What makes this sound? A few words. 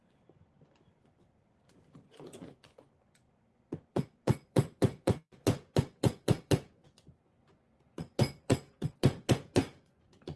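hammer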